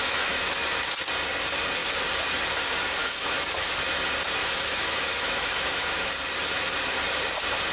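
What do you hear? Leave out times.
Handling of a vinyl record and its sleeves.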